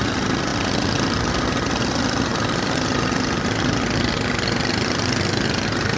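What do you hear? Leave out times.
Small boat's motor running steadily under way.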